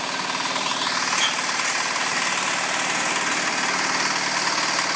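Single-cylinder diesel engine powering a QM4-45 egg-laying concrete block machine, running steadily with a fast, even knocking beat.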